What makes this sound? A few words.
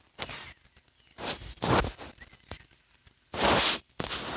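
rustling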